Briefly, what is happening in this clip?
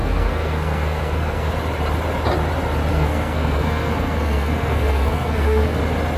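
Heavy diesel engine of earthmoving machinery running steadily with a deep, even rumble.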